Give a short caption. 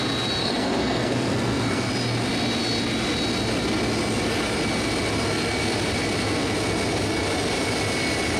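A McDonnell Douglas KC-10 Extender's three General Electric CF6 turbofans run at taxi power as the tanker rolls past close by. There is a steady rushing roar with a high whine on top.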